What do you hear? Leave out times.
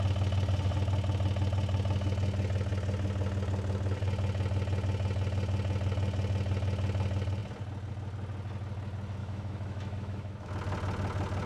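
Compact utility tractor's engine running steadily near idle, its level stepping up and down a few times as it is throttled while the front loader's forks lift and carry a load.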